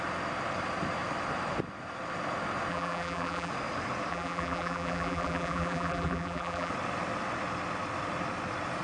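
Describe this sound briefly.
The truck's engine runs steadily, driving the hydraulics of a National N80 crane as its boom is swung and extended, with a steady high whine over the engine. The sound drops briefly a few times as the crane controls are worked.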